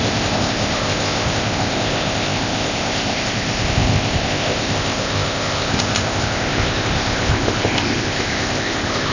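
Waterfall water rushing in a steady, even roar, with a brief sharp click or two about two-thirds of the way in.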